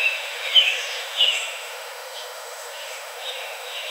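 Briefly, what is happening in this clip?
Birdsong.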